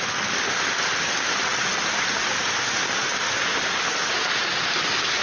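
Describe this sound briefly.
Heavy rain pouring down in a thunderstorm, a steady loud hiss.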